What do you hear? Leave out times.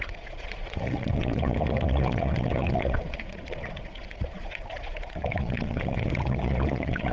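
Underwater sound heard through a waterproof GoPro housing held just below the sea surface.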